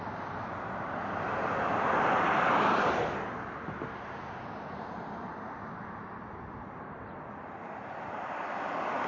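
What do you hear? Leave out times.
Road traffic passing close by: about five vehicles go past one after another, each a swell of tyre and engine noise that rises and fades.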